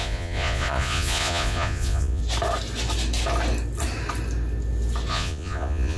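Knife slicing raw chicken breast into cubes on a wooden cutting board, with soft, irregular taps of the blade against the board.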